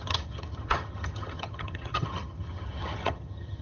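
Paperboard six-pack carton being opened at the top and an aluminium beer can pulled out: cardboard rustling and crinkling, with one sharp click about a second in.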